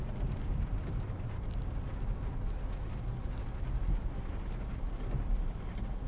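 Steady low rumble inside a car's cabin as it rolls slowly: the engine running and the tyres on a wet road, with a few faint ticks.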